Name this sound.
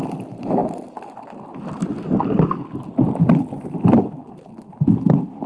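nail scratching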